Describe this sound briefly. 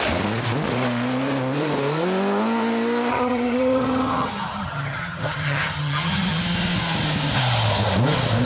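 Ford Escort Mk II rally car's engine revving hard.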